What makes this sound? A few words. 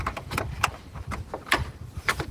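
air filter housing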